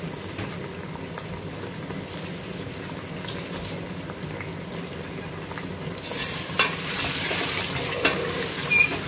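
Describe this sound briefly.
Raw chicken pieces sizzling in hot oil with browned onions and garlic in a pressure cooker pot.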